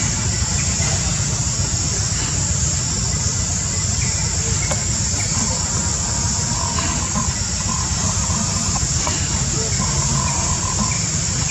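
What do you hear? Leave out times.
Steady high-pitched insect drone over a low rumble.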